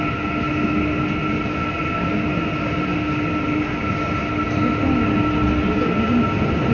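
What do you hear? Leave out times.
Busan Metro Line 1 subway train running through the tunnel, heard from inside the car.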